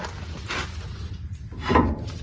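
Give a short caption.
New front brake rotor and hub on a Ford F-150 turned by hand over fresh pads to check that it rolls freely and clears the dust shield: a sharp metallic sound as it starts.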